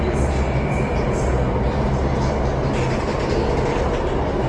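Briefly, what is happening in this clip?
Circle Line MRT train (Alstom Metropolis) running through a tunnel, heard from inside the carriage.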